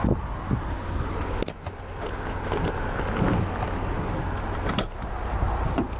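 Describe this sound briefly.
Scattered knocks and clicks as a handheld camera and hand bump and brush against a car's rear seat and door frame, over a steady low outdoor rumble.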